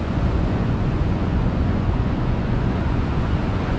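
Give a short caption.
Ocean surf breaking on the beach: a steady, even rush of noise with no distinct breaks.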